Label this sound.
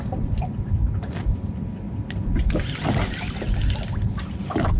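water lapping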